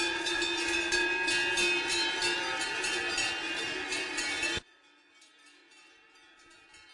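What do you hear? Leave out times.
Large cowbells on a herd of passing cows clanging together in a dense, continuous ringing with frequent loud strikes.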